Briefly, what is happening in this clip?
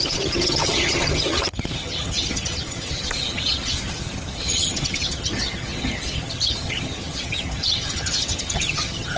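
Farmyard sounds around cattle and calves being handled and hand-milked.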